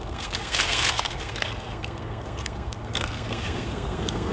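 Small dry twigs and dead leaves being pushed into a campfire's embers, crinkling and snapping, with a denser burst about a second in. The fire crackles as the kindling catches.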